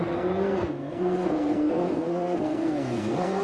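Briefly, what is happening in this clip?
World Rally Cars' 1.6-litre turbocharged four-cylinder engines revving hard at speed on gravel stages, the pitch rising and falling through gear changes as cars approach and pass. The sound jumps abruptly between passes several times.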